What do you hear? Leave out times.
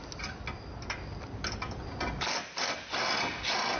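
Milwaukee M12 Fuel cordless impact tool hammering in several short bursts with pauses between them, backing out 13 mm bolts.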